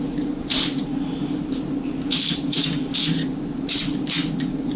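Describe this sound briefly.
Aerosol spray-paint can, metallic gold, sprayed in about nine short spurts of hiss, one after another, to blend paint onto a steel sign. A steady low hum runs underneath.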